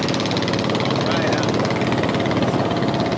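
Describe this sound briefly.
Off-road ATV or UTV engine running on a trail, growing louder.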